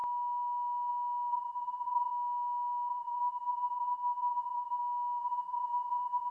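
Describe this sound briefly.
Steady 1 kHz line-up tone: the reference test tone laid down with colour bars at the head of a videotape. It is one unwavering pitch that switches on and off abruptly.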